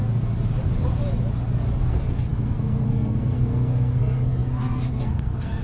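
Steady low engine drone and road noise heard from inside a moving city bus, with faint voices of other passengers in the background.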